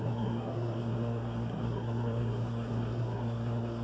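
A steady low hum with a fainter higher tone over it, unchanging throughout, from a fan, appliance or electrical hum in the room. No distinct event stands out.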